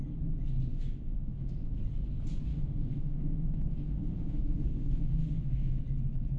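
A tanker's machinery and hull vibration give a steady low hum, with wind and sea rushing over it as the ship pitches through rough water.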